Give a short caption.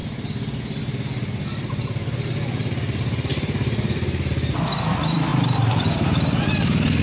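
A small engine running steadily, with a low, evenly pulsing rumble.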